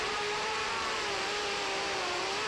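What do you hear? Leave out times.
FPV racing quadcopter's brushless motors whining in flight.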